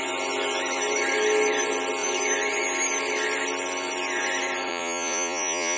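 Handheld stone polisher spinning at high speed with a steady whine as its polishing pad works the edge of a granite sink cutout.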